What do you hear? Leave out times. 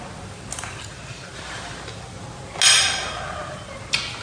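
Metal spoon clinking against a ceramic bowl during eating: a handful of separate clicks.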